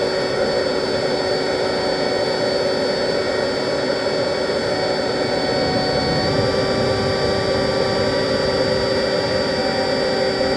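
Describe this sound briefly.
Electric ducted-fan motors of a Freewing F-22 RC jet, heard from its onboard camera, whining steadily under rushing air, the pitch stepping slightly a few times with throttle changes.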